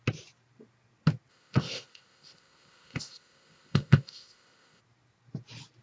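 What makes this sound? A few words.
painting tool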